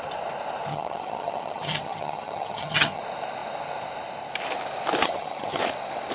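A steady hiss, with a handful of light clicks and knocks from things being handled, the loudest about two and a half seconds in.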